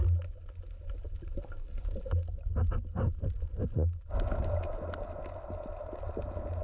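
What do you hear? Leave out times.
Underwater sound picked up by a diver's camera: a steady muffled rumble of water moving past the housing as the diver swims, with scattered sharp clicks and knocks.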